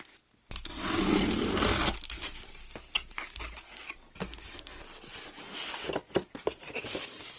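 Tape being slit and torn off a cardboard gift box, a loud ripping rasp lasting about a second, followed by rustling and light knocks as the box is handled.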